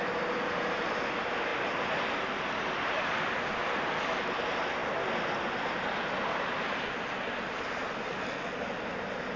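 Steady, even drone of a heavy truck's diesel engine running at low speed as an articulated truck with a box trailer manoeuvres slowly through a cone course.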